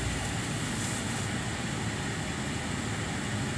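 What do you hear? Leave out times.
Car engine running steadily as the car eases forward, heard from inside the cabin as a low rumble.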